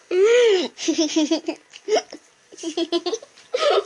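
People laughing: a drawn-out rise-and-fall laugh, then runs of quick repeated laugh pulses, with a second run near the end.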